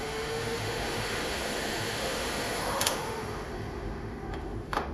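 Handheld electric heat gun running, its fan blowing with a steady whirring hiss and a faint whine, aimed at a soldered balance-lead wire joint. A sharp click comes about three seconds in and another knock near the end.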